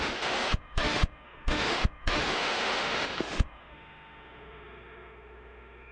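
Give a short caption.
Bursts of static from an air traffic control radio feed.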